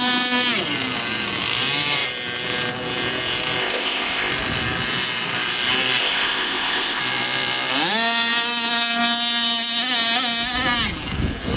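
Gasoline RC racing boat's small two-stroke engine running at high revs as the boat speeds across the water; its pitch drops about half a second in and climbs sharply again about seven and a half seconds in as the throttle opens. Near the end, wind buffets the microphone with low rumbles.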